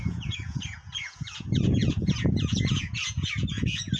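Birds calling outdoors: a rapid run of short squawking chirps, several a second, growing busier toward the end, over a low, uneven rumble.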